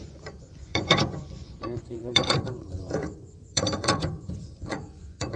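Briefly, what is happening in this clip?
Steel ring spanner clinking and clicking on a nut as it is turned and re-seated, tightening the bell crank bearing's bolt.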